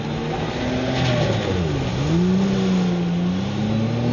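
Acura 3.7-litre V6 engine of a WaterCar Panther amphibious jeep running. Its pitch drops steeply to a low point about two seconds in, then climbs back and holds steady.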